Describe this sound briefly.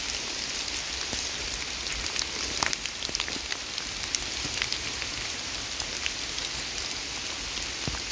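Steady rain falling, an even hiss with scattered sharp ticks of single drops striking close by.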